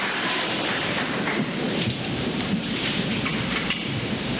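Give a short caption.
Audience applauding.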